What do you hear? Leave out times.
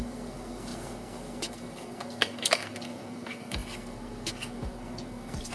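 A 30-odd-year-old air conditioner running with a steady hum throughout.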